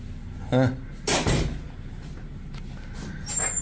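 A loud clunk about one and a half seconds in, over a steady low hum. A fainter scrape follows near the end.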